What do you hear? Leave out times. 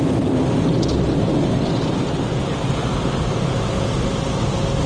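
Water spraying and streaming over a car's windscreen and body in a Christ tunnel car wash, heard from inside the cabin as a steady rushing noise over a low rumble of the wash machinery.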